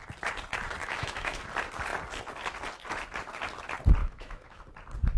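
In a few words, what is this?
applause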